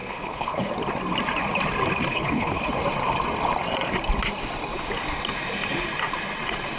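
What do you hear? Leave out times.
Steady rush of running water, with a few sharp clicks.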